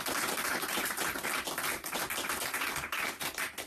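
Audience applauding, a dense patter of many hands clapping that thins out near the end.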